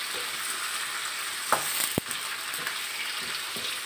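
Chicken pieces, large red onion and ginger sizzling in hot oil in a wok as they are stirred with a wooden spatula. There is a steady hiss, with a couple of sharp knocks about halfway through.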